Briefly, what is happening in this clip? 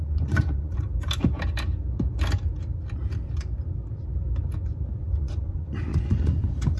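Irregular small plastic clicks and rattles from wiring connectors and bulb sockets being handled and plugged into the back of a C3 Corvette's instrument cluster, over a steady low hum.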